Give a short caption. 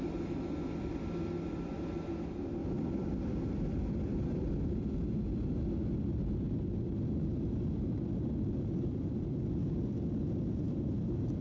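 Cabin sound of a Boeing 737-800's CFM56 jet engines. A steady hum with a faint whine while the plane taxis.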